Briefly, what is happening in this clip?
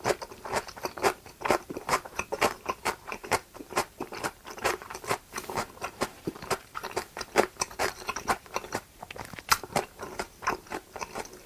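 Crisp whole pickles being bitten and chewed, many crunches in quick succession with wet chewing between them.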